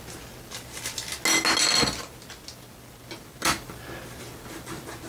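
A plastic desk grommet is pressed into a hole cut through the tiled desktop, making a quick cluster of clicks and clinks about one and a half seconds in, then a single sharp knock a couple of seconds later.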